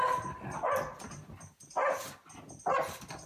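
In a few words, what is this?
dog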